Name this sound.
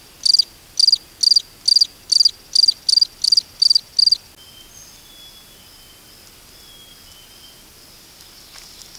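crow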